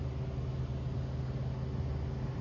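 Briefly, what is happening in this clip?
Steady hum and rumble of a Sydney Trains K set electric train heard from on board.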